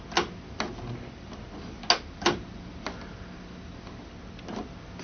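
Irregular clicks and knocks from the tuning knob and dial mechanism of an old console radio being worked by hand, with something wrong with the dial cord. A faint steady hum runs underneath.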